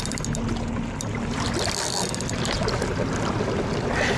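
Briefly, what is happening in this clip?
Water sloshing against a kayak hull while a heavy fish is fought on a bent spinning rod.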